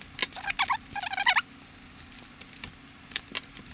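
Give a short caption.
A cardboard box being opened.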